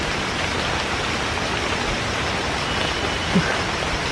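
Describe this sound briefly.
Steady rain falling, an even hiss of drops on leaves and ground.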